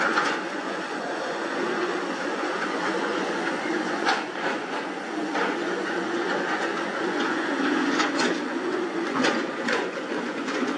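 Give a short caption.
Caterpillar 320B hydraulic excavator working: a steady diesel engine and hydraulic whine that shifts slightly in pitch as the arm moves, with scattered sharp knocks and cracks.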